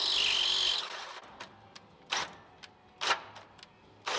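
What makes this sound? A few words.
cordless drill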